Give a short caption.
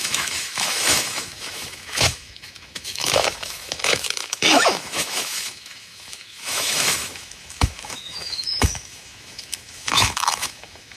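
Bamboo shoots being broken and torn by hand.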